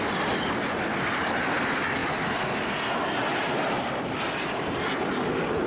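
Several BAE Hawk T1 jets flying past in formation, a steady, loud rush of jet engine noise.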